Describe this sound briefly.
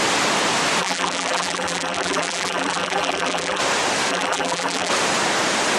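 Hurricane-force wind and heavy rain: a loud, steady rushing noise.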